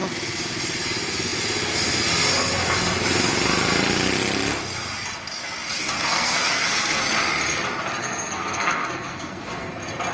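A small engine running for about five seconds, then a noisier stretch, with voices in the background.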